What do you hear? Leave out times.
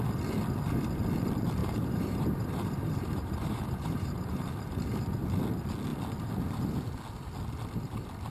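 Wind buffeting and road rumble on a handlebar-mounted GoPro Hero 2 while cycling through city traffic: a loud, steady, low rumble.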